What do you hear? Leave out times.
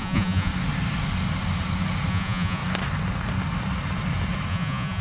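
Rice combine harvesters' engines running with a steady low drone as they cut the field.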